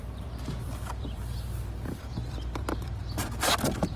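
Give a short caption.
Packaging being handled during an unboxing: a cardboard box and styrofoam packing moved about and plastic bags crinkling, with scattered scrapes and knocks over a steady low rumble.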